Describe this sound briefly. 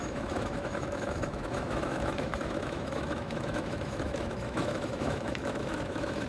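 Small four-wheel mobility scooter's electric drive motor whining steadily as it drives along a tarmac road, with tyre noise.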